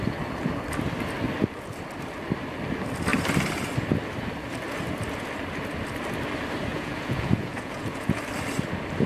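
Wind buffeting the microphone and road noise while riding an A2B Metro electric bike along a paved street, with frequent short low knocks and rattles, and a brief louder hissing rush about two and a half seconds in.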